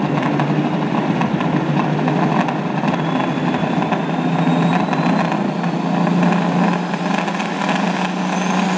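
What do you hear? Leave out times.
Big-rig semi truck's diesel engine running hard under load while pulling the weight sled, its stacks smoking.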